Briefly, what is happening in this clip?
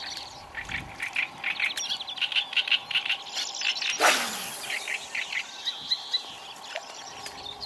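Wild birds singing and chirping in quick trills over a steady faint hum.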